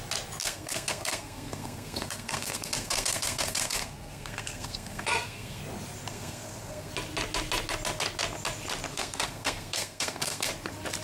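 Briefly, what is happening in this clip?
Plastic sachets of agar-agar powder being tapped and shaken to empty them into a steel pot: bursts of rapid, even clicks.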